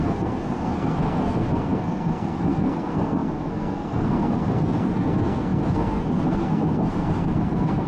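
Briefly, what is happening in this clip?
Tram running along the track, heard from inside the car: a steady rumble of wheels and running gear with clattering over the rails.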